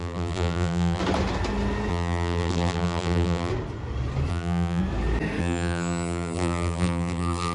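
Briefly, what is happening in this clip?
Compressed-natural-gas Peterbilt 320 refuse truck working its Amrep HX-450 automated side-loader arm: the engine revs up and drops back again and again as the hydraulic arm lifts, dumps and lowers carts, with a hydraulic whine and sharp clunks of the carts and arm. Air-brake hisses come in now and then.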